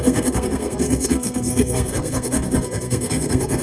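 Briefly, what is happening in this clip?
Black fine-line pen scribbling on paper: a faint, rapid run of short back-and-forth scratching strokes, shading in by scribbling.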